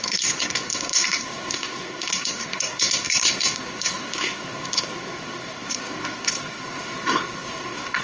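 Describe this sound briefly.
Plastic battery wrapping being handled and cut open with a small knife: a quick scatter of crinkles and light clicks. Later come a few louder plastic clicks as batteries go into a small plastic battery compartment.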